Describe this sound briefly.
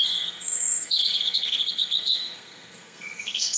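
Several birds chirping and singing.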